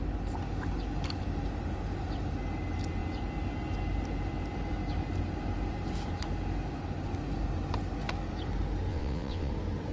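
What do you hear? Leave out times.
Steady low background rumble, with scattered light clicks and taps of a smartphone and its cardboard box being handled.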